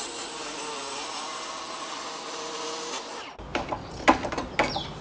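A faint, steady buzz for the first three and a half seconds, then a run of sharp clicks and knocks as the table saw's rip fence and a steel rule are handled and set.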